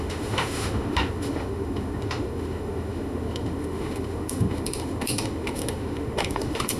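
A dog licking and biting meat off a metal fork: scattered small clicks of teeth on the fork, a few at first and then in quick clusters through the second half.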